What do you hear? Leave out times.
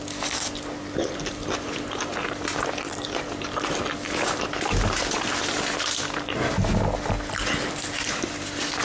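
A person chewing a mouthful of chicken shawarma, with many small wet crunches and clicks.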